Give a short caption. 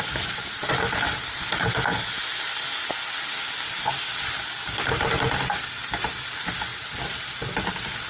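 Wooden spatula stirring sliced zucchini in a nonstick frying pan: irregular clusters of scrapes and clacks against the pan over the steady sizzle of the vegetables frying.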